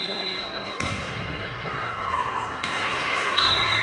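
Referee's whistle blowing for the serve, then a volleyball struck with a thump about a second in. Voices in the hall grow louder from about three seconds in, and a second short whistle sounds at the end as the rally stops.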